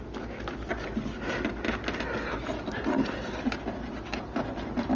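Small plastic clicks and scrapes as a motorcycle's wiring-harness electrical connector is worked loose from its metal bracket by hand, with a louder knock about three seconds in.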